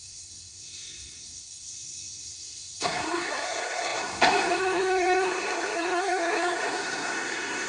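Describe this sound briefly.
Electric motor of a Ferber warp beam truck whining steadily as its powered functions are run from the control panel.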